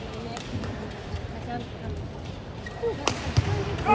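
Badminton racket hitting a shuttlecock during a rally, with a sharp crack about three seconds in and lighter clicks around it, over the voices of an arena crowd.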